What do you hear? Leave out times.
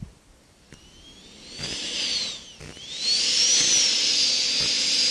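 A big RC EL-39 model jet's engine whining on the ground.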